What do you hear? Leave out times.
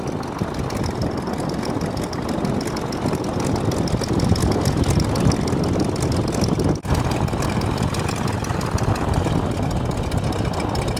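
Stearman biplane's radial engine and propeller running at taxi speed, heard from the open cockpit with propeller wash on the microphone.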